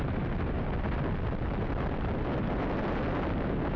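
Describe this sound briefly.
Loud, steady wind rush buffeting the microphone of a motorcycle riding at speed, with the bike's engine and road noise underneath.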